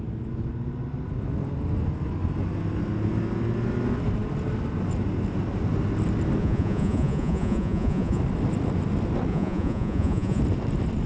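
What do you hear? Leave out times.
Kawasaki ZZR1200's inline-four engine accelerating.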